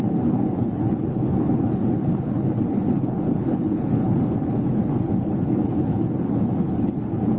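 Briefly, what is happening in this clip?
Airliner cabin noise in flight: a steady, unbroken rush of engine and airflow noise, mostly low in pitch, with a faint steady hum on top.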